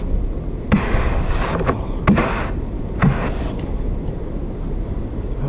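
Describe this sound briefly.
Snow brush sweeping heavy snow off a car roof.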